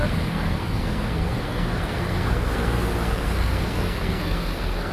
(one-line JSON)
{"title": "Ziyou Rd., North Dist., Taichung City - Walking on the road", "date": "2016-09-06 17:14:00", "description": "Walking on the road, Traffic Sound", "latitude": "24.14", "longitude": "120.68", "altitude": "93", "timezone": "Asia/Taipei"}